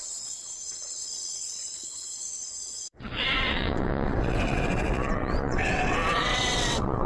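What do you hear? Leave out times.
A large flock of sheep and goats bleating, many overlapping calls at once. Before it comes a steady high-pitched buzz. After it comes a fast string of short repeated calls.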